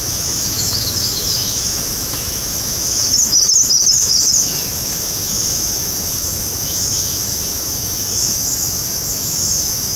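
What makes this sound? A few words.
insects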